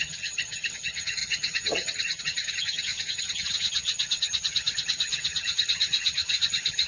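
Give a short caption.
Night-time chorus of calling insects and frogs.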